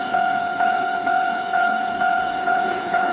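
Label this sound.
crossing bell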